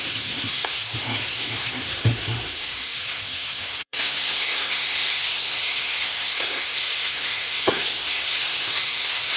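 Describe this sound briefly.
Chapila fish (Indian river shad) coated in turmeric and salt, shallow-frying in hot oil in an iron pan: a steady, even sizzle. A few sharp knocks of a metal spatula against the pan are heard.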